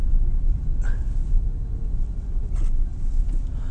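Steady low rumble of a 2006 Porsche Cayman S (987), with its 3.4-litre flat-six, heard from inside the cabin while it drives slowly on a snowy road, with engine and tyre noise mixed. Two faint short knocks come about a second in and near the end.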